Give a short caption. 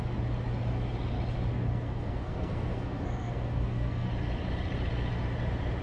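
Steady city street traffic noise.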